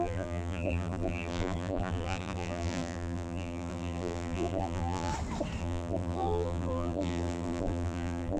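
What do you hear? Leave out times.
Sanhuang hens clucking now and then, short low calls scattered among brief sharp clicks.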